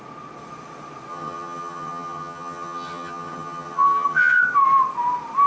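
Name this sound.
whistling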